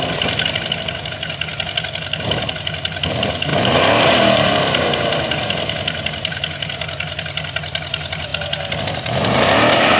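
Rat rod engine revving through an open exhaust rigged to shoot flames, with a rapid crackle of exhaust pops throughout. The revs swell about four seconds in and again near the end.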